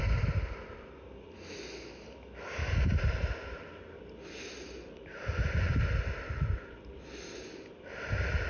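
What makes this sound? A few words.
breathing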